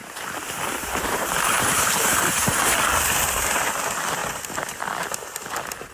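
Sled sliding over packed snow: a rough, steady scraping hiss that swells about one and a half seconds in and slowly fades.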